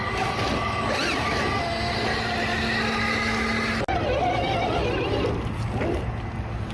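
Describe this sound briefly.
Electric motor and gear whine of scale RC rock crawlers, rising and falling in pitch with the throttle as they crawl over the forest floor.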